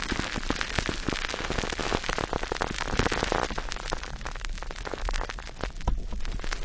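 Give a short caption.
Sponge squeezed and rubbed against a microphone, giving a dense crackle of small pops.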